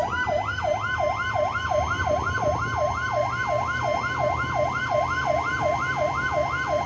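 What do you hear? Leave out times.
Emergency vehicle sirens heard from inside a rescue vehicle's cab on an emergency run to a fire.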